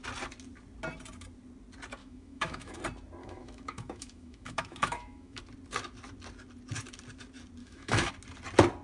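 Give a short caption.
Kitchen handling sounds: a run of sharp clicks and knocks from an air fryer basket and frozen hash brown patties being laid in it, over a steady low hum.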